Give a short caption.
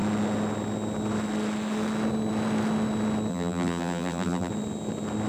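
RC airplane's motor and propeller running steadily at one high drone, recorded by the camera riding on the plane.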